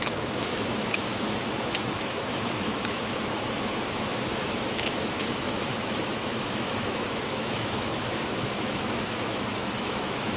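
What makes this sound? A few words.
rushing noise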